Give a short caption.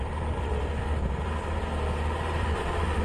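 Small cab-over truck's engine working under load on a steep climb, a steady low running sound that grows slowly louder as the truck comes closer.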